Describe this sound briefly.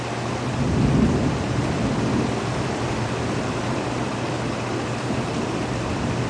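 Steady heavy rain during a thunderstorm.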